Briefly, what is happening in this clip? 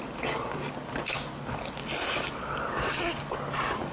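A man biting and chewing braised kimchi with pork back ribs close to a clip-on microphone: wet mouth clicks and smacks come in short bursts.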